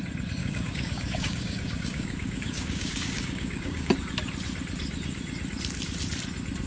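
Water being dipped and poured with a plastic dipper at a large water jar, splashing in two short bursts about two and a half and five and a half seconds in. A single sharp knock falls between them, over a steady low rumble.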